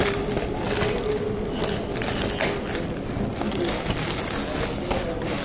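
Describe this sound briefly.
Plastic courier mailer bag crinkling and rustling as it is handled and opened, with scattered sharp crackles.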